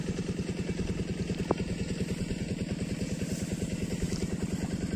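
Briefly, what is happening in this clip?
A small engine running steadily at an even speed, with a rapid regular chugging pulse that does not change, and a couple of faint clicks over it.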